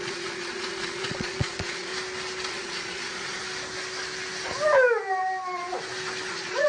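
Pet grooming dryer blowing steadily with a constant hum; about five seconds in, a husky-type dog howls, one long howl falling in pitch followed near the end by a second, shorter howl.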